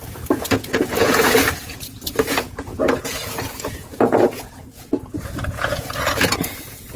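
Water poured from a bowl into a plastic tub of dry batter flour: a short splashing pour about half a second in, with scattered light knocks and clatter around it.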